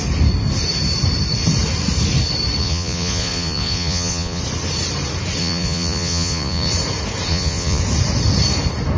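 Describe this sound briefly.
Train running along the track, heard from aboard: a steady rumble of wheels on rail with a thin, high-pitched wheel squeal that breaks off briefly a few times.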